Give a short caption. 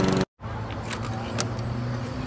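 Petrol lawnmower sound: sharp pull-cord yanks.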